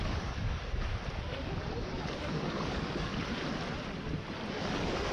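Small waves washing and breaking on a sandy beach at the water's edge, with wind buffeting the microphone.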